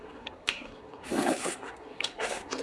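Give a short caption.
Close-miked chewing.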